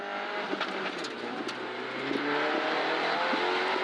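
Mini Cooper rally car's engine heard from inside the cabin, accelerating hard through the gears. Its pitch climbs and then drops at two upshifts, about halfway through and near the end, and the engine grows louder after the first.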